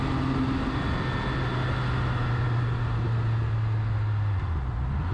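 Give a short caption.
Triumph Speed Triple 1200 RS inline-three engine through an SC Project CRT aftermarket muffler, heard from an on-board camera while riding, with wind rush over the microphone.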